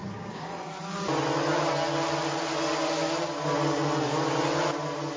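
Quadcopter drone's propeller buzz, a steady hum of several tones that wavers slightly in pitch, growing louder about a second in.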